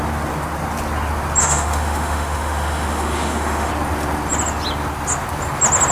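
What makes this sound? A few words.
songbird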